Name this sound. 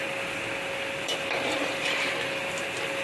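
deep frying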